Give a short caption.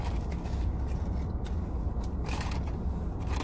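Close-up chewing with scattered crackles and rustles of a paper food wrapper, over a steady low hum.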